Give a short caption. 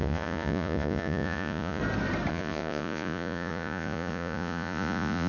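Jungheinrich TFG 435 LPG forklift running as it is manoeuvred, with a steady engine and drive whine that wavers in pitch.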